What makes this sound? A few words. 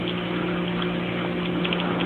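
cat eating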